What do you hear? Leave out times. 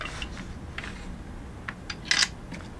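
Small screws and a screwdriver clicking and tapping against the plastic shell of a Philips VCR-format video cassette as it is screwed back together: a handful of light, scattered clicks with gaps between them.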